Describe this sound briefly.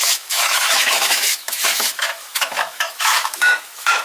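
Steel trowel scraping and packing mortar into the gaps of a rubble-stone wall, in quick repeated strokes broken by short pauses.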